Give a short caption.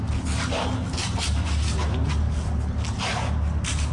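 Irregular knocks, scuffs and shuffling footsteps of two people sparring with a bolo and a barung, over a steady low rumble.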